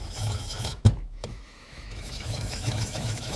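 Caran d'Ache Pencil Sharpening Machine being hand-cranked, its cutter shaving the wood of a large pencil with a continuous rasping scrape. There is a sharp click about half a second in and a brief lull before the shaving resumes.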